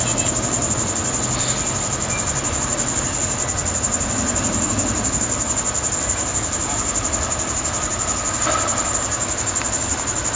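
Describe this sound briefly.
Steady high-pitched buzz of insects, with low rumbling and a few dull thumps beneath it.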